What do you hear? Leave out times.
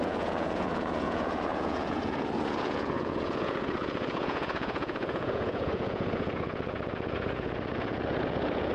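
German Army NH90 twin-turboshaft helicopter flying a display pass, its main rotor beating with a rapid chop over the engine noise. The pitch sweeps up and down several times as it manoeuvres past.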